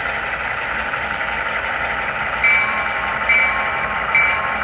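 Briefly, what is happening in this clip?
HO scale model diesel locomotive's sound system playing a steady engine drone.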